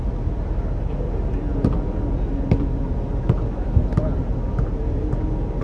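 Four short, sharp knocks spread over about two seconds, above a steady low background hum, with faint distant voices.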